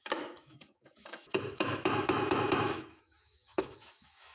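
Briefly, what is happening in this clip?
Hand screwdriver driving wood screws through a metal drawer slide rail into a cupboard's wooden side, with small clicks and creaks as the screws turn.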